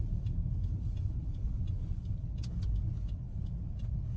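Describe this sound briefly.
Steady low rumble of a car driving, heard from inside the moving car.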